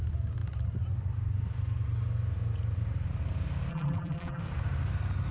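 Side-by-side UTV engines running: a steady low engine rumble, with a rising engine note joining in the second half as the machines come down the hill.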